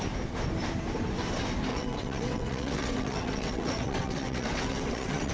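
Passenger train running on the track, a steady rumble with the clatter of the carriage wheels over the rails.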